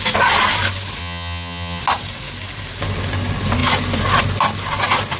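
Chopped onions and garlic sautéing in oil in a stainless steel pot, a soft steady sizzle, stirred with a long metal spoon that scrapes and clicks against the pot now and then. The onions are being cooked until tender and translucent.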